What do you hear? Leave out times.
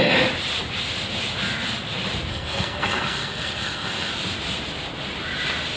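Chalk writing being wiped off a blackboard: steady rubbing strokes across the board.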